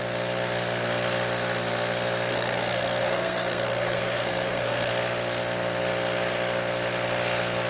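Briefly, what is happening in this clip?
Small petrol engine running at a steady speed.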